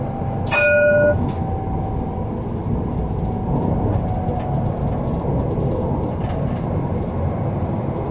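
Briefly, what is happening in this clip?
Alstom Citadis Compact tram running along its track, heard from on board.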